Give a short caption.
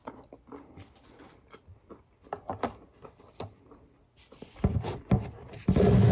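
A person chewing and eating food close to the microphone.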